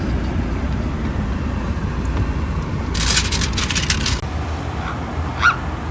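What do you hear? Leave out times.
Steady low rumble inside a car cabin.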